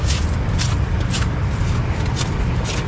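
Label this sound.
footsteps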